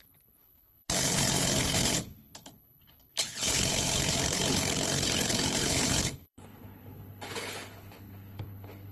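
Cordless impact driver driving in bolts, in two runs: a short one of about a second, then a longer one of about three seconds. It cuts off suddenly and a much quieter steady low hum follows.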